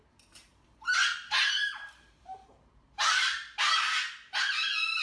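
Small dog screaming in fear while it is held for an injection, before the needle has gone in: five loud, harsh, high cries, two about a second in and three more in quick succession from about three seconds in.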